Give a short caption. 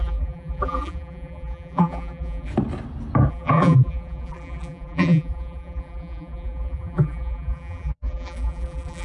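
Knife knocking against a wooden cutting board as boiled potato is cut: scattered single knocks at uneven intervals.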